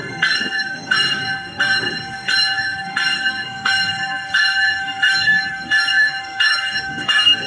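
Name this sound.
train bell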